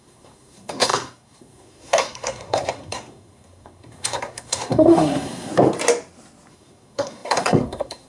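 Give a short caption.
Wooden desk drawers being slid open and pushed shut one after another: wood rubbing along the runners, with sharp knocks as they stop, in about six separate bouts.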